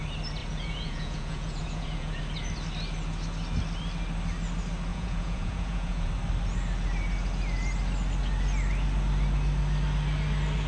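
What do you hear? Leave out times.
Distant DB class 232 "Ludmilla" diesel locomotive, a Kolomna V16 two-stroke, running steadily at idle.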